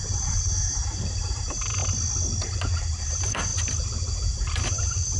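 Marsh ambience: insects trill in a steady high chorus that swells about every second and a half, with frogs croaking now and then over a low rumble. A single sharp click comes about three seconds in.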